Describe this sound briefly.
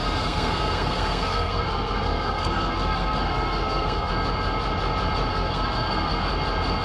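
Canadian National diesel-electric locomotives idling in a steady drone, with several held tones over the engine rumble.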